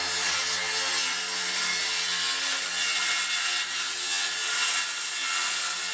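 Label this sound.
power tool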